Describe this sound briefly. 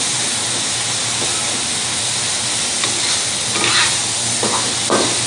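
Water spinach (kangkung) sizzling as it is stir-fried in a wok, with a wooden spatula scraping and knocking against the pan a few times.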